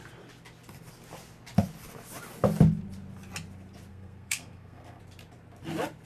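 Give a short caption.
A boxed autographed football helmet being unpacked.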